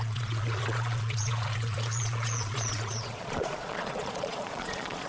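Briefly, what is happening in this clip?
Swift river water running.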